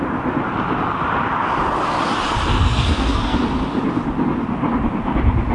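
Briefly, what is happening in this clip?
Steam-hauled heritage train running, a steady rumble of locomotive exhaust and rolling wheels.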